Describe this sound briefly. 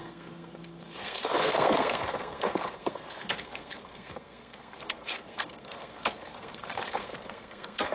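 Metal ice-climbing gear clinking and jangling, carabiners and hardware knocking as the rope is handled through a harness carabiner, in many short scattered clicks.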